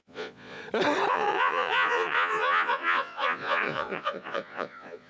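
Hearty laughter that breaks out suddenly about a second in and goes on in quick rising-and-falling peals.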